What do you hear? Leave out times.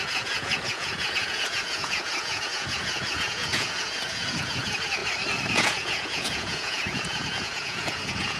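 Radio-controlled model truck running with a steady mechanical whir, broken by a few sharp knocks.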